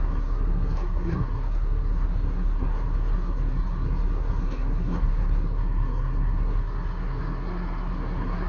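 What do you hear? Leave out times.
DT-75 crawler tractor's diesel engine running steadily under load, heard from inside the cab while the dozer blade pushes soil, with occasional knocks.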